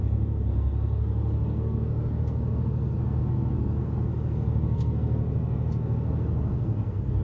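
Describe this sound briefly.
Diesel engine of a long-nose semi truck running steadily while driving in slow traffic, heard from inside the cab with a deep, even drone.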